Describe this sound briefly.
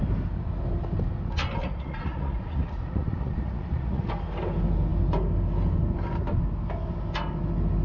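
Heavy tow truck's engine running steadily.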